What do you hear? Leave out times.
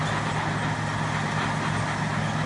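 Engine of a heavy wood chipper running steadily at constant speed, a low, even drone with no let-up.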